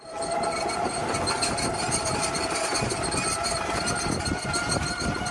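Tracked MUTT unmanned ground vehicle driving over dirt. Its drive gives a steady whine and its tracks a rapid clatter, starting just under half a second in after a short noise and a brief break.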